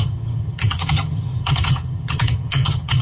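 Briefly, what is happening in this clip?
Typing on a computer keyboard: several quick runs of keystrokes with short pauses between them.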